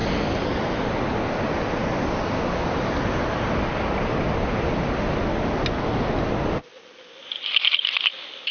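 Steady surf and wind rushing on the microphone at the water's edge, which cuts off sharply about six and a half seconds in. It gives way to much quieter underwater audio: a faint steady hum with a brief burst of high crackling and clicks.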